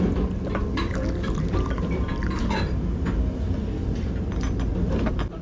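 Broth poured from a ceramic pitcher into a stainless steel pot of leftover rice crust, filling steadily with light clinks of the pot and dishes. The pouring stops near the end.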